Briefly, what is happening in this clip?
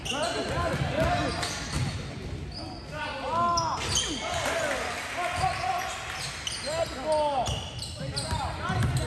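Live basketball play in a gymnasium: the ball bouncing on the hardwood floor amid shouting voices from players and spectators, echoing in the large hall.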